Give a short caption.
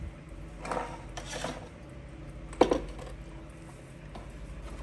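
Handling noise as wooden mantel clocks are moved about on a table.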